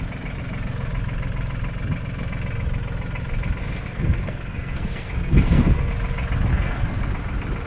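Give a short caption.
New Holland TC33's three-cylinder diesel tractor engine idling steadily, its rototiller not engaged.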